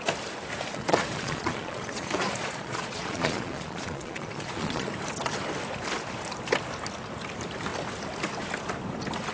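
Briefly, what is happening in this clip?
Choppy lake water lapping and slapping against a small boat's hull in irregular splashes, with wind buffeting the microphone.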